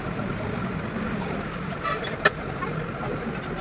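Steady low workshop rumble, with one sharp click about halfway through as metal parts are handled at a truck gearbox's clutch release bearing.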